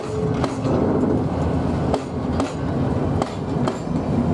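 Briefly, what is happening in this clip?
A train of pear-shaped covered hopper wagons rolling past at close range behind a 401Da diesel shunter, wheels rumbling with irregular clicks and knocks over the rail joints and brief squeals.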